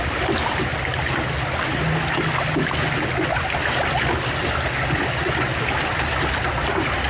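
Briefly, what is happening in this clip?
A boat under way: a steady low engine drone, with water splashing and lapping against the hull in many small irregular splashes.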